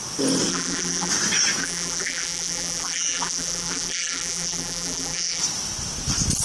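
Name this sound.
dog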